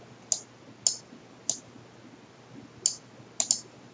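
Computer mouse clicking: six short, sharp clicks spread over a few seconds, the last two in quick succession, against near silence.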